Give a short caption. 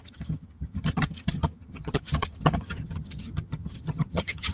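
Irregular clicks, knocks and rattles of a wooden drawer box and steel bar clamps being handled and tightened during a glue-up.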